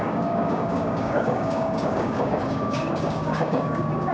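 Running noise heard inside a JR KiHa 100 diesel railcar under way: a steady drone of engine and wheels on the rails, with occasional clicks from the track.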